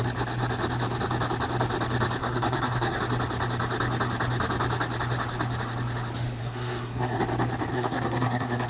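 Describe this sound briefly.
Yellow coloured pencil scratching and rubbing continuously on drawing-pad paper as it colours an area in small circles, over a steady low hum.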